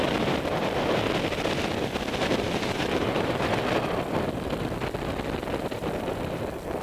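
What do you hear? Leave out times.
Wind rushing over the microphone of a paraglider pilot's camera in flight, a steady noise that swells and dips a little.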